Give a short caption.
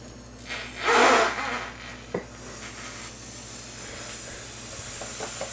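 A man blowing up a latex balloon by mouth, hard work.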